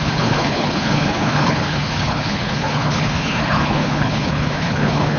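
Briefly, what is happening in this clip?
Steady low mechanical hum over an even outdoor background noise, with no calls or sudden sounds.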